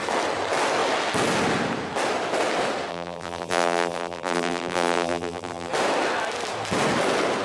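Fireworks going off one after another, a sharp bang roughly every second, each trailing off into a noisy rush that runs into the next.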